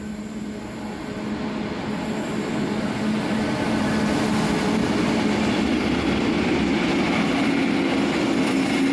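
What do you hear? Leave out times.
Electric freight train approaching and passing close by: an SNCF BB 26000 locomotive hauling tank and flat wagons.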